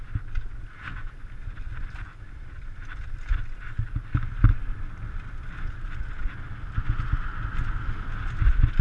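Mountain bike running fast down a dirt forest trail: tyres rolling over dirt and rocks, with many thumps and rattles from the bike as it hits bumps. Wind buffets the camera microphone throughout.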